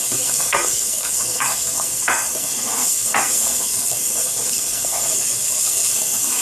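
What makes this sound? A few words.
frying pan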